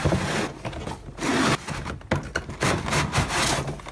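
Cardboard box being opened by hand: its flaps and inner cardboard scrape and rub, with several sharp snaps and clicks in the second half.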